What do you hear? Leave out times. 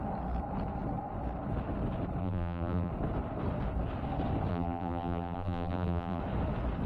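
Wind buffeting an AKASO action camera's microphone while riding along a road, over a steady low rumble of tyres on tarmac.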